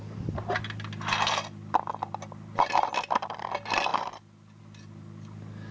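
Small steel parts from dismantled circuit breakers clinking and rattling in several bursts as they are gathered up by hand and tipped into a paper cup for weighing. A steady low electrical hum runs underneath.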